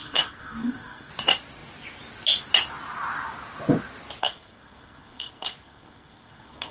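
About a dozen faint, sharp clicks and taps, several in quick pairs, with a soft low thump about three and a half seconds in.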